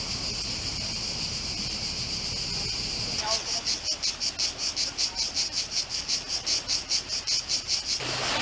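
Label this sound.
cicada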